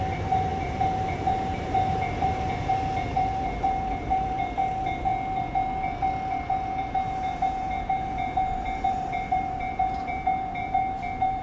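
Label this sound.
level crossing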